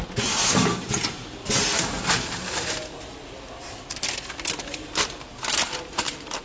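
Plastic packaging pouches crinkling and rustling in irregular bursts as they are handled and moved about.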